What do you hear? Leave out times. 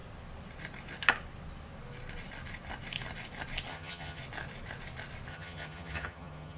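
Fresh turmeric root being grated by hand with quick up-and-down strokes: a faint, fast, rhythmic scraping in several runs with short pauses between them.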